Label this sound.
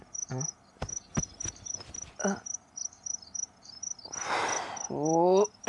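cricket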